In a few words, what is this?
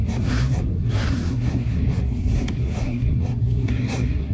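dog grooming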